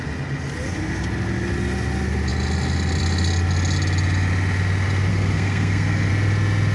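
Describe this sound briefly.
Ford 6.9-litre V8 diesel engine running under load while the truck is driven, heard from inside the cab.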